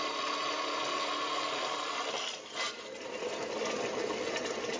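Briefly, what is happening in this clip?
A workshop power tool cutting through stacked metal plates, running steadily with a rasping cutting noise.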